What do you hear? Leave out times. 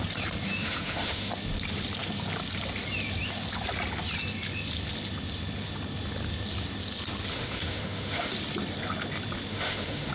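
Water from a garden hose trickling and sloshing over a soapy carpet while hands scrub its fringe.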